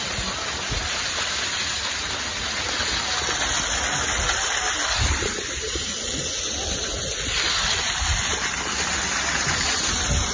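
Steady rushing of a waterfall, an even hiss of falling water.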